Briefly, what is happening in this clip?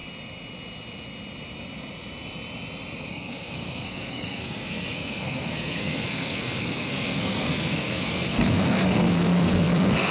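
The Green Mamba jet dragster's jet engine spools up.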